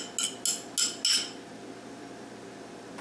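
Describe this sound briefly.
A fork and a wooden spoon clinking and scraping against a small ceramic dish and a mixing bowl while beaten egg is scraped out into ground beef.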